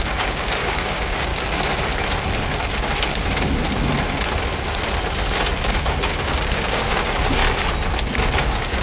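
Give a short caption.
Heavy rain pattering densely on a moving car's roof and windscreen, heard from inside the cabin, over a steady low rumble of the car on the wet road.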